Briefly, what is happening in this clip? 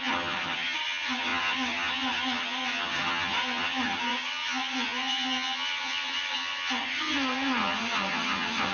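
Handheld rotary carving tool with a small burr cutting into wood, its motor whine wavering up and down in pitch as the burr bites and eases off.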